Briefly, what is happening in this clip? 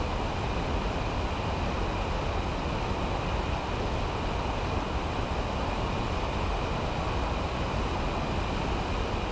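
Microlight trike's engine and pusher propeller droning steadily in cruise flight, under heavy wind rush on the wing-mounted microphone, with a faint steady high whine throughout.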